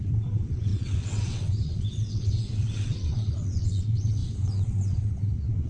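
Small birds chirping in a quick twittering series from about a half to four and a half seconds in, over a steady low hum.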